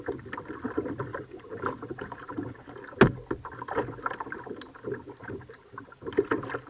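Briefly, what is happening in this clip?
Kayak paddling.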